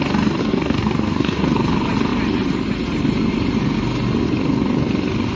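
Helicopter lifting off at close range, a loud steady rotor chop over engine noise as it sways just above the ground in a gust.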